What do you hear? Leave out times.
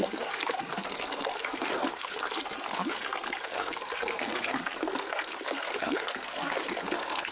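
Gentle lake waves lapping: a steady, fine splashing and trickling with no pauses.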